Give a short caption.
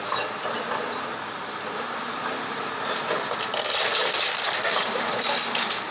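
Kobelco hydraulic excavator demolishing a wood-framed building: timber cracking and breaking, and debris crashing down in repeated bouts over the machine's running engine.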